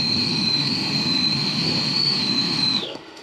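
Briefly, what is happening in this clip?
Whistling kettle on a gas canister camping stove at a full boil, giving one steady, slightly wavering high whistle over a rushing noise.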